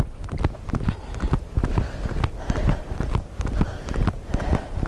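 Footfalls of a person running in place on the balls of her feet on dry grass: a steady rhythm of sharp thuds, about two a second.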